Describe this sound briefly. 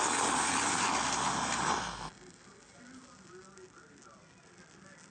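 Coffee-making sounds at a kitchen counter, with water and liquid being poured.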